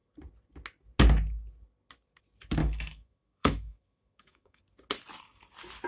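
Plastic lid and handle clips of a mini rice cooker being worked by hand: three loud thunks about 1, 2.5 and 3.5 seconds in, with lighter clicks between them. Then a crinkly rustle of plastic wrapping as the lid comes off near the end.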